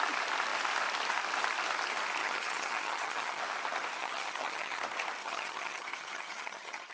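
Audience applauding: a dense crowd of hands clapping that fades away near the end.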